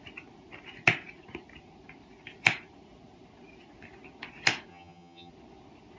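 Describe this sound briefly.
Tarot cards being laid down and set in place by hand on a table.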